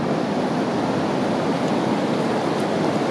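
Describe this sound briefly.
Steady rushing of the Tiroler Ache, an alpine river running high and strong with lots of water.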